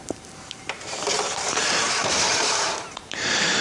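Metal parts being handled on a steel workbench: several light clicks and knocks, the sharpest near the end, with rustling between them as a flywheel with its clutch disc is moved across the bench.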